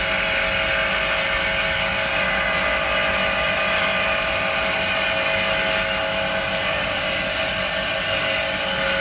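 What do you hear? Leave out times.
A napkin paper folding and two-colour printing machine running steadily: an even mechanical drone with several high, steady whining tones over a low hum.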